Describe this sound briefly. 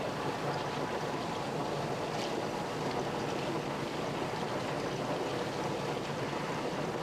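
Steady rushing of a high-pressure water jet gushing from a sheared fire hydrant.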